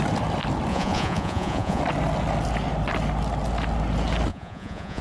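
Skateboard wheels rolling on asphalt: a steady rumble with a few sharp clicks, dropping noticeably quieter about four and a half seconds in.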